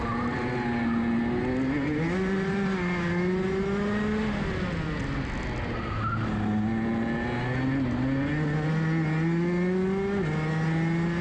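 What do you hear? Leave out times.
Rotax DD2 racing kart's 125cc two-stroke single-cylinder engine at racing speed, heard onboard.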